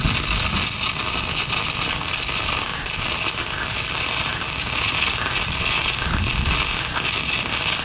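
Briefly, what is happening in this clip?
Wire-feed (MIG) welding arc crackling and sizzling on steel, in three runs.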